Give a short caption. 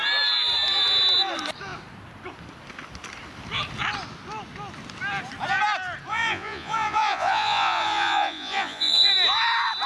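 Many voices shouting and calling out over one another.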